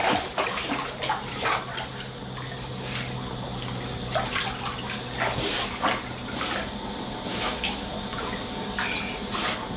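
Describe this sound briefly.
Pool water splashing and sloshing as a dog paddles, held by a person, with irregular splashes over a steady hum.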